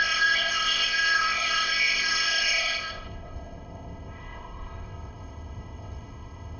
Sound effects > Human sounds and actions
Trash collector’s bell
The waste/refuse service in Oaxaca, Mexico, announces its morning collection round with a loud, clanging bell. Recorded in Oaxaca, Mexico, on a hand-held Zoom H2 in July 2023.